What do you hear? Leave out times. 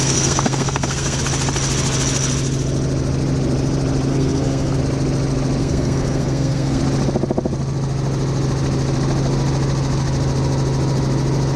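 Robinson R44 helicopter in flight, heard from inside the cabin: steady engine and rotor noise with a strong constant low hum.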